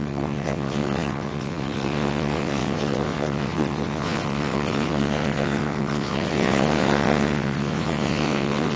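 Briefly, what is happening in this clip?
A steady low motor hum that shifts pitch a few times, over water sloshing and splashing in uneven swells.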